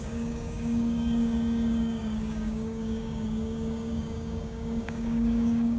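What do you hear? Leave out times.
Horse fly caught in a spider's web, buzzing its wings in a steady low drone that wavers slightly in pitch as it struggles against the attacking spider.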